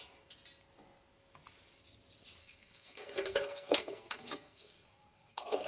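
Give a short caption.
A flat cut-out shape on its hanging pin is handled: unhooked, turned and rehung from another corner.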